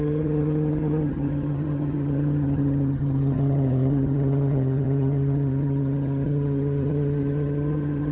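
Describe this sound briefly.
Kawasaki ZX-14R's inline-four engine with an Akrapovic exhaust running under way. The note holds steady for stretches and shifts pitch up and down several times as the revs change.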